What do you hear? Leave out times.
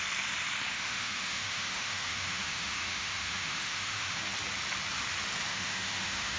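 A jet of water from a hose splashing onto wet paving and against plastic flood barrier panels: a steady hissing rush of spray.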